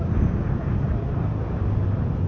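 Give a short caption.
Steady city traffic noise from a wide avenue, a low rumble and hiss.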